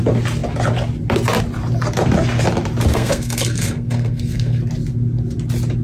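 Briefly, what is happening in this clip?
Scattered light clicks, taps and crinkling of a plastic storage box and label-sheet packaging being handled and set down, over a steady low hum.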